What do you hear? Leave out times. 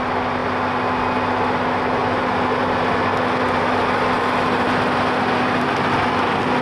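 Rába-Steiger 250 articulated tractor's diesel engine running steadily under the heavy load of pulling a subsoiler through the ground.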